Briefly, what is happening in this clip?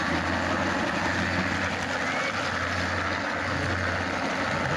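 Loud, steady rushing of wind and road noise on a moving camera's microphone.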